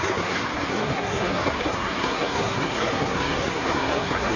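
Loud steady rushing of wind and surf at the water's edge, with a few faint short high chirps recurring through it.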